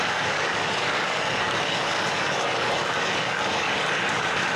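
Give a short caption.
O scale model train running along the track, heard from a camera riding on the train: a steady rolling rumble and clatter of the wheels on the rails, with the drive running.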